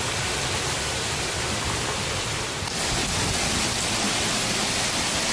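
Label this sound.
rain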